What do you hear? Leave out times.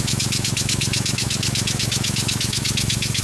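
Impact sprinkler watering a field, its arm ticking rapidly and evenly over the hiss of the spray, with a steady low engine hum underneath.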